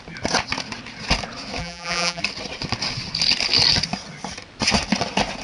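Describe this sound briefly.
Packaging being handled: a small cardboard box opened and a can badge taken out.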